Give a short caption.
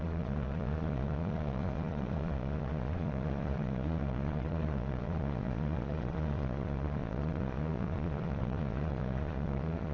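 Steady drone of an Airwolf powered parachute's engine and propeller in cruise flight, mixed with wind rushing past the camera.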